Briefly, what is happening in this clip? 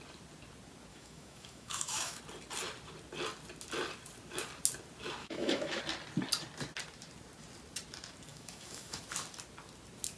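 Close-up eating sounds: crunchy chewing and bites of fried onion rings, coming in short crackly clusters separated by quiet pauses.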